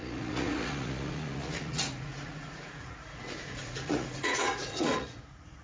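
Cooking utensils clinking against pans and each other, with several sharp knocks in the last two seconds, over a low steady hum.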